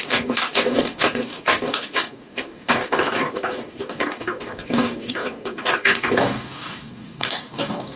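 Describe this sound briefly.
Hands squishing and pressing a blue slime, making a rapid run of small sticky pops and crackles.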